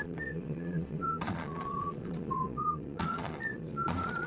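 A person whistling a tune in short notes that step up and down, ending on a wavering held note, over the steady low drone of a vehicle in motion, with a few light knocks.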